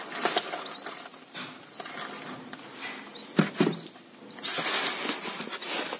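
Red-whiskered bulbul nestlings in a nest giving faint, high, short chirps over and over. Two sharp knocks come a little past halfway, and a rustle of handling follows near the end.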